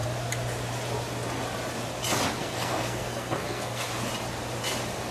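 A steady low hum over background room noise, with a few short hissing sounds a little over two seconds in and again around five seconds in.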